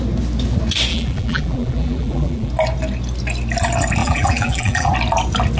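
Two sharp clicks, then from about four seconds in water poured from a plastic water bottle splashes into a clear plastic cup.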